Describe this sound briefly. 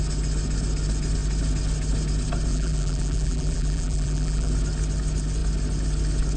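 Flat back of a steel chisel rubbed briskly back and forth on wet 1200-grit abrasive paper laid on a glass plate: a steady, scratchy hiss of polishing.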